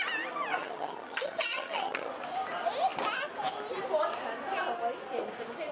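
Young children laughing and squealing with overlapping high-pitched voices as they romp on a pile of plush toys.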